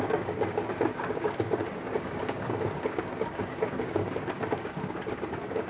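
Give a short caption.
Heavy rain beating on a window, a dense, steady patter of drops.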